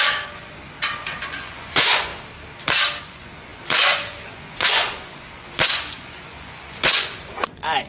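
Airsoft pistol firing a string of single sharp shots, about seven, roughly a second apart, at a metal drink can. Some shots are followed by a brief metallic ring.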